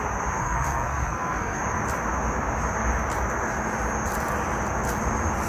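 Steady outdoor background with a low rumble and a thin, steady high-pitched whine, broken by faint short clicks about once a second.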